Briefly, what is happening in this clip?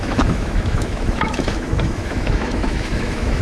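Wind buffeting the microphone over the steady rumble of a mountain bike rolling fast down a dirt singletrack, with frequent small clicks and rattles from the bike.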